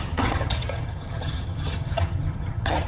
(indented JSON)
{
  "title": "refrath, vuerfels, bahnuebergang - refrath, vürfles, skater, tram and closing of the gates",
  "description": "skater on the street, a tram arrives, the dates close, the tram passes by\nsoundmap nrw - social ambiences and topographic field recordings",
  "latitude": "50.95",
  "longitude": "7.11",
  "altitude": "69",
  "timezone": "Europe/Berlin"
}